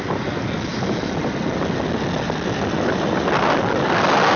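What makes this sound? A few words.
wind noise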